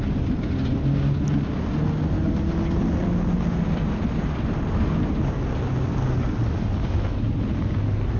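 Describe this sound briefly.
A BMW race car's engine being driven hard on a loose dirt rallycross course, revs climbing and dropping with gear changes and corners over steady tyre and road noise.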